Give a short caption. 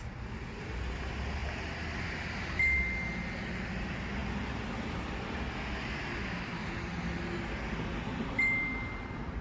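Steady low background rumble and hiss.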